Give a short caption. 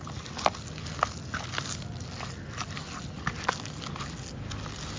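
A hand squeezing and kneading mashed potato with flour in a plastic bowl: soft squishing with irregular small crackles and a few sharper clicks.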